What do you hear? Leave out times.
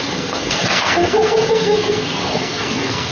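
Water splashing in a bathtub.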